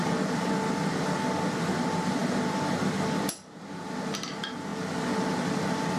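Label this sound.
hammer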